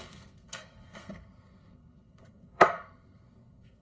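Handling noises while preparing food at a kitchen counter: a few brief rustles in the first second and a half, then one sharp knock of a hard object near three seconds in.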